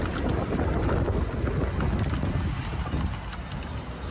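Off-road jeep driving on a bumpy dirt track: a continuous low rumble with wind buffeting the microphone and scattered sharp rattles and knocks, easing a little near the end.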